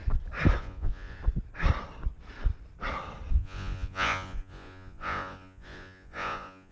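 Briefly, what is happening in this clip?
A runner breathing hard after finishing a 5 km run.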